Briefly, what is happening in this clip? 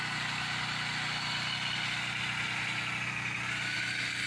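An engine-driven generator running at a steady speed.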